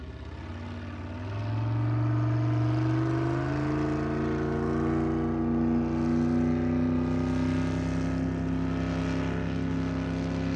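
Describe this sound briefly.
Powerboat engines running hard.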